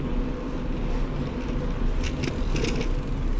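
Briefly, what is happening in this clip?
Bicycle rolling over asphalt and paving, heard from the bike itself: a steady low rumble of tyres with a faint hum, broken several times by short clicks and rattles as the bike goes over bumps.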